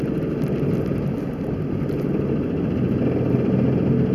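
Loud, steady drivetrain growling heard inside the cabin of a 2003 Jeep Grand Cherokee driving in four-wheel drive, growing a little louder near the end. It is the kind of growl most people would take for a bad wheel bearing.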